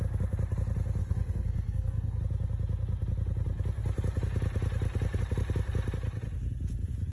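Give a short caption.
Polaris RZR side-by-side engine idling, a steady low rumble with no change in pace.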